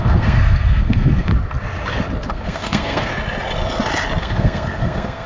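Stunt scooter wheels rolling over concrete, a steady low rumble with wind buffeting the microphone and a few sharp clicks from the scooter.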